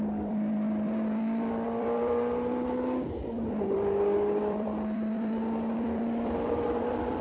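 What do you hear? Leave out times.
Subaru Impreza flat-four engine heard from inside the cabin at speed on a race track, over steady road and wind noise. The revs climb under acceleration and fall back at gear changes, several times.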